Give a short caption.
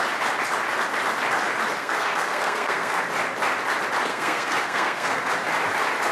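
Audience applauding: many people clapping in a dense, steady patter that breaks out abruptly and holds at an even level.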